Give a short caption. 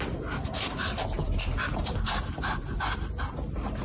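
Pomeranian panting softly in quick, uneven breathy puffs.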